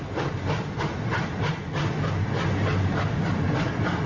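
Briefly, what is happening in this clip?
Ol49 steam locomotive pulling away with a passenger train.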